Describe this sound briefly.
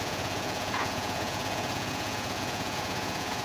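Mobile sand washing plant running: the dewatering vibrating screen shaken by its two vibration motors, with belt conveyor and pump motors, making a loud, steady mechanical din with a constant hum.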